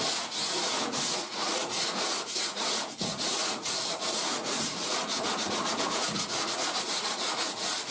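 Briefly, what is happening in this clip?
Body filler being hand-sanded with a sanding block in quick, even back-and-forth strokes.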